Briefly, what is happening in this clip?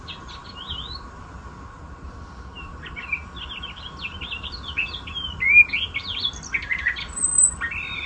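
Purple finch singing.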